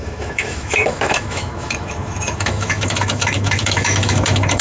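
Irregular metallic clicks and ticks that come quicker and denser in the second half, over a low steady hum.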